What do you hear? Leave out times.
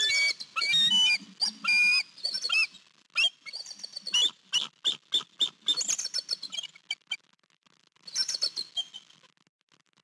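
Bald eagle calling.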